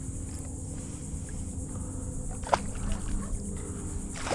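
Hooked tarpon splashing and thrashing at the surface beside a kayak, the splashing picking up in the second half, over a steady high-pitched insect buzz.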